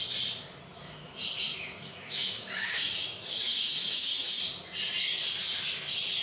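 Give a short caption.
Birds chirping and squawking almost without pause, a dense chatter of quick high calls.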